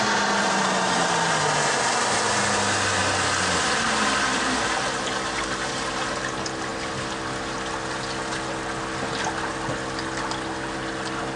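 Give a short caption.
Motorboat engine running as the boat approaches, growing louder.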